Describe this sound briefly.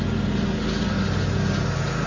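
Toro TimeCutter zero-turn mower's engine running steadily as the mower drives across the lawn towing a tow-behind spike aerator.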